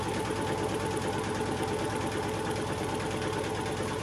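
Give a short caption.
Somtaş Bag Master S twin-stream paper bag making machine running in automatic production at a 60 m/min line speed, with a steady, fast mechanical clatter and hum.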